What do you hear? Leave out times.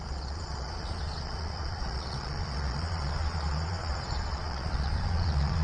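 Evening chorus of crickets and other insects: a steady, continuous high-pitched trilling.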